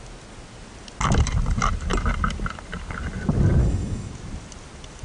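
A speargun fires underwater with one sudden sharp crack about a second in. A second or so of scattered clattering knocks follows, then a low rumble about three and a half seconds in.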